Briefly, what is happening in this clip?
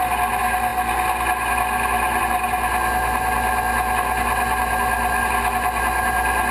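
Rollback tow truck's winch pulling a wrecked car up the tilted bed: a steady mechanical drone with a steady whine above it, unchanging throughout.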